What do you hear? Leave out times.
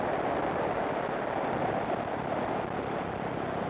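Fokker Dr.I triplane's engine and propeller running steadily while taxiing.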